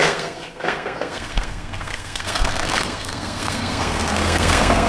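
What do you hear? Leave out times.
Handling noises: a paper rice sack rustling as hands open it and scoop up brown rice, with a few knocks and a low rumble.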